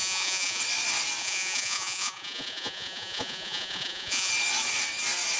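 Table saw cutting birch plywood: a loud cut of about two and a half seconds, the blade then spinning free with a steady whine for about two seconds, then a second cut of about a second and a half.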